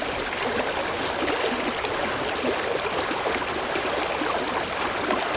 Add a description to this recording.
small runoff creek and the Bankhead ghost town